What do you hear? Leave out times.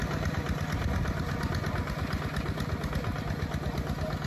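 Single-cylinder diesel engine of a two-wheel walking tractor running steadily under load as it pulls a disc plough through wet soil.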